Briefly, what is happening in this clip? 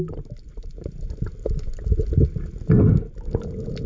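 Water sloshing and gurgling around an action camera carried by a swimming spearfisher, with frequent knocks and splashes and a faint steady hum underneath.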